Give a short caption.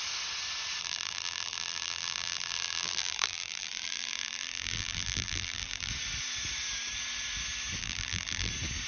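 DeWalt 20V MAX cordless drill spinning a wire wheel brush against a rusty steel stabilizer bar, stripping off rust, old paint and heavy deposits.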